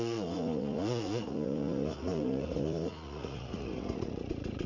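Enduro dirt bike engine revved up and down several times in quick throttle blips, then dropping back to a steady idle about three and a half seconds in.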